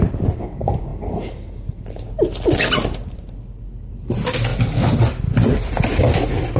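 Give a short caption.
Alaskan Malamute tearing and chewing a cardboard box, ripping off pieces in short, irregular rips and crackles.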